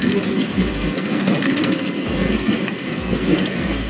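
Walking footsteps thudding through a handheld camera, about two dull thumps a second, over steady street traffic and wind noise.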